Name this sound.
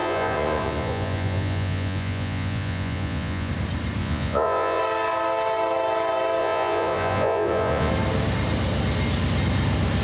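train horn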